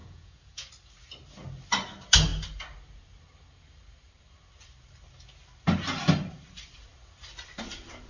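Kitchen clatter: dishes, utensils and cookware being handled and set down, with scattered sharp knocks. The loudest knock comes about two seconds in, and two more close together come about five and a half seconds in.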